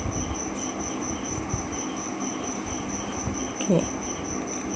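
A cricket chirping steadily in the background: a high-pitched pulsed trill repeating about three or four times a second. Beneath it, faint sounds of a pen writing on paper.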